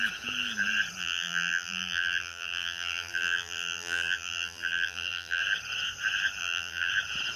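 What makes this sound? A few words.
frog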